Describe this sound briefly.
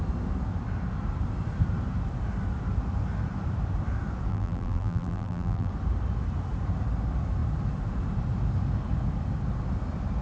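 Steady low rumble of background noise.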